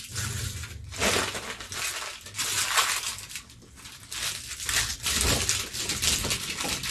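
Clear plastic packaging crinkling and rustling as it is handled, in irregular crackles with a short lull about three and a half seconds in.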